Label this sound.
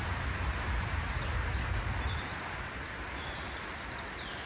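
wind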